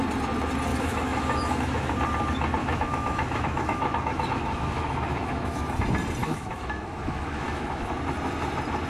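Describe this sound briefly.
Heavy diesel earthmoving machinery running steadily, with a few knocks.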